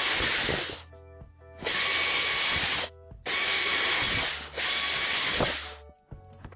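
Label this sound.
drill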